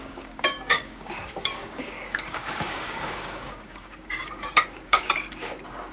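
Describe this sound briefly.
Metal spoon clinking and scraping against a plate during a meal.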